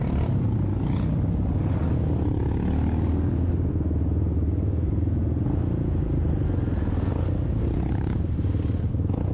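Off-road vehicle engine running steadily under way, with an even drone that holds its pitch.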